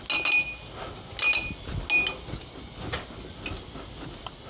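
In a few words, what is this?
motorcycle fork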